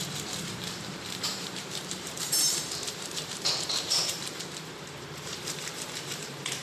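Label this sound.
plastic pouch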